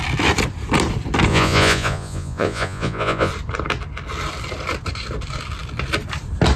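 Magazine paper being handled: short, irregular crisp rustles and crinkles, with the sharpest sounds about half a second in and near the end.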